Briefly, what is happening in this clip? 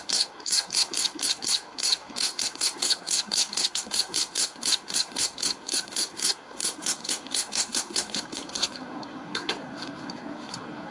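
Chef's knife slicing bitter melon on a plastic cutting board.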